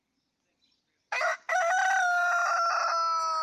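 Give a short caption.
Roosters crowing.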